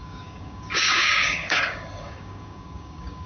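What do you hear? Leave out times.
A grooving machine runs with a faint steady hum and tone while a cardboard sheet is fed through its V-grooving cutters.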